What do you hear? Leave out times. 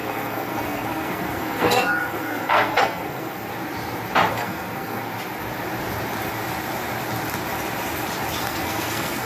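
Steady background noise in a kitchen.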